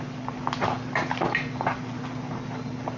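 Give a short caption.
Light clicks and crinkles from hands handling a soldering iron stand's coiled metal spring holder and its clear plastic wrapping, in two short clusters, over a steady low hum.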